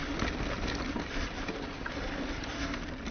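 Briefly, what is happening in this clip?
Electric mountain bike ridden down a dry, rutted dirt trail: a continuous rush of tyres on loose dirt, with frequent knocks and rattles from the bike over bumps and a steady low hum underneath.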